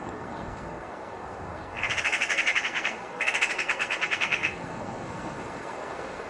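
Eurasian magpie giving its harsh rattling chatter in two bursts of about a second each, with a short gap between them. This is the alarm call magpies use when mobbing a predator, here a cat.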